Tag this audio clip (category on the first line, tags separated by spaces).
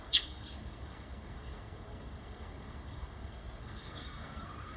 Soundscapes > Nature
nature cows farm rooster birds field-recording countryside